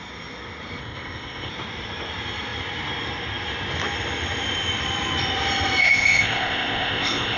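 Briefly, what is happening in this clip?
Alstom X'Trapolis electric train arriving at the platform, growing steadily louder as it approaches and slows, with several high whining tones gliding slowly down in pitch.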